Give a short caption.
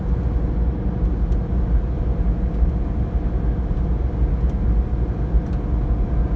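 Cabin noise inside a Van Hool TX16 Alicron coach on a Scania K360 chassis: the steady rumble of the rear-mounted engine and road noise.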